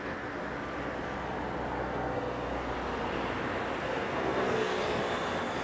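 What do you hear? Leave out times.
Steady rumble and rush of a loaded inland cargo barge passing close below, growing gradually louder as its stern comes near.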